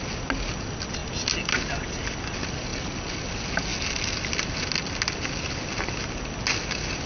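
Clear plastic bag with air-pillow packing being handled and opened by hand: scattered sharp crinkles and clicks of the plastic, the loudest about one and a half seconds in.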